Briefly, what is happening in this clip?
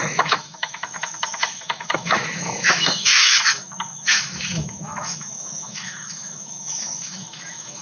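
Steady high-pitched drone of insects.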